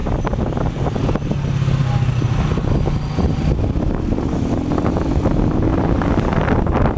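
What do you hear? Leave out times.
A motor vehicle engine running at low speed, its pitch rising and falling several times as it moves slowly in traffic, with rough noise over it.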